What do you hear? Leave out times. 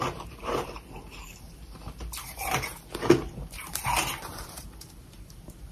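Close-up biting and chewing of hard freezer frost.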